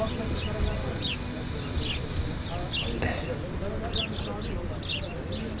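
Small birds chirping: short, quick, high chirps repeated every half second or so, growing more frequent about four seconds in.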